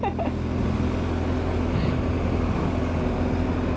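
BMW R1250 GS Adventure's boxer-twin engine running at a steady cruising speed, a constant low drone mixed with wind and road noise.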